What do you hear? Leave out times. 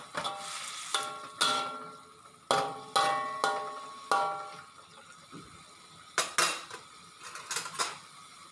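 A metal spatula scraping and knocking against a metal wok while stir-frying leafy greens and mushrooms.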